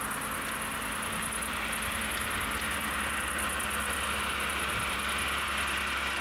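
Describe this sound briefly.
An approaching vehicle.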